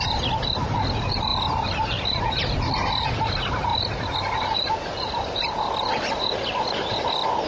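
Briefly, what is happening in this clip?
Outdoor animal chorus.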